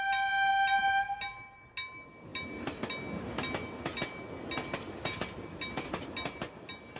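Train horn sounding one held blast for about a second and a half, followed by the rumble and clatter of a train passing. A chiming effect ticks along about twice a second throughout.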